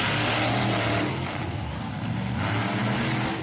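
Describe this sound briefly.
Monster truck engines revving hard, the pitch rising and falling again and again as the trucks drive and climb.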